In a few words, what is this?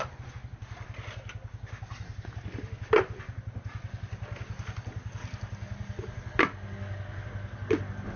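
engine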